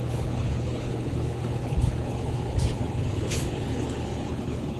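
Steady low mechanical hum with a few brief high hisses and a soft thump about two seconds in.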